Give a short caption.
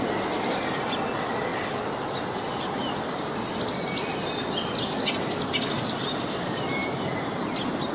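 Small songbirds chirping and calling in quick, high notes over a steady outdoor background hiss.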